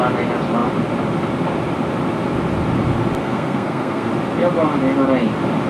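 Steady running noise heard inside a 485-series electric train car as it rolls along the line: an even rumble and hum from the wheels and the car.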